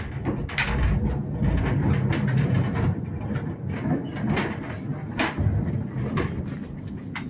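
Vintage Mancha electric mine locomotive and mine car rolling along narrow-gauge rail, the steel wheels knocking and clacking irregularly over the uneven track over a low rumble.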